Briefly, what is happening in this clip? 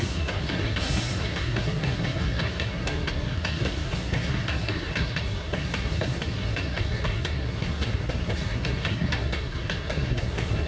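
Freight train of tank cars rolling past: a steady low rumble with wheels clicking over rail joints.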